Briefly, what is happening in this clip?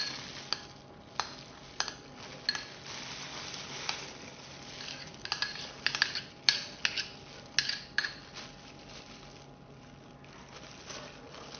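Spoon and ceramic bowls clinking and scraping as cooked quinoa is knocked out of a small bowl into a salad bowl.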